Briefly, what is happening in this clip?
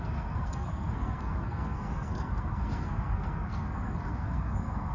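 Steady outdoor background noise with faint, scattered high ticks or chirps.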